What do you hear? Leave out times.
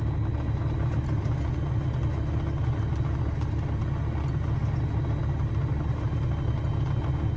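Pelegrin Tarragon ultralight's piston engine and propeller running at low power while taxiing, a steady deep drone.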